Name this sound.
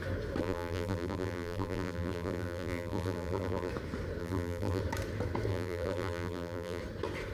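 tennis ball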